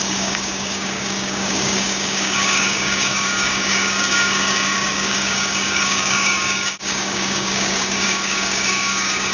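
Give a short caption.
Steady hissing rush of firefighters' water fog spray and propane escaping and burning from the tank's failed pressure relief valve, with a steady low hum underneath.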